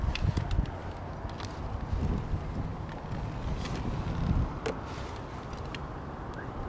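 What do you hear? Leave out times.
Wind buffeting the microphone in repeated gusts, with the squeak and tick of a squeegee's rubber blade being drawn across window glass.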